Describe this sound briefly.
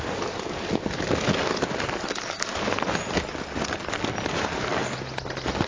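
Coarse horse feed mix poured from a sack into a galvanised metal feed bin: a continuous dense rattle of small pellets and flakes hitting metal and each other.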